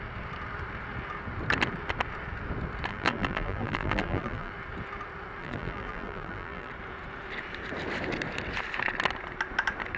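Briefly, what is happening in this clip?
Steel-framed mountain bike being ridden, heard from a camera mounted on it: rattles and knocks from the frame over a steady rush of tyre noise.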